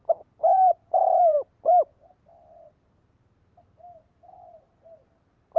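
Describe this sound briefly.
Spotted dove cooing.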